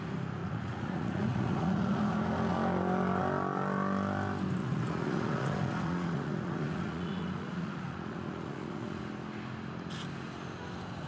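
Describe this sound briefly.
Street traffic running steadily.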